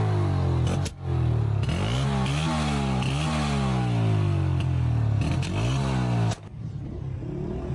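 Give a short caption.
Honda motorcycle's single-cylinder engine being revved hard in repeated blips, its pitch climbing and falling again and again.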